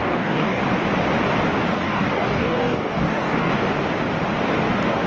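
Steady rushing roar of the Lava Falls rapid's whitewater on the Colorado River.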